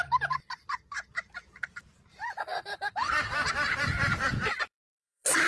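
Rapid snickering laughter in short bursts, then a white domestic duck quacking in a busy, overlapping run; the sound cuts out briefly near the end and a loud new sound begins.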